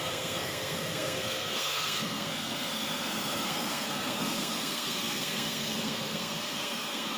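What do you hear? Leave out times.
Pressure washer running steadily, its lance spraying a fine jet of water onto the condenser coil of an air conditioner's outdoor unit: an even hiss of spray over a constant motor hum.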